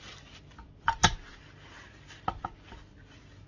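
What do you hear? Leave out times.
Paper towel rustling and the metal parts of a disassembled bench grinder being handled while grease is wiped off.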